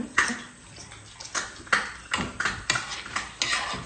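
Spoons and forks clinking and scraping against plates during a meal, a quick, irregular run of clinks.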